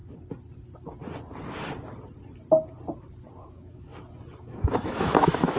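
Crumpled paper food wrapper being handled: soft rustles and a single sharp click, then from about five seconds in a louder, continuous crinkling and crackling of the paper.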